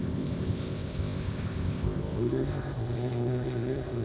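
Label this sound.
personal watercraft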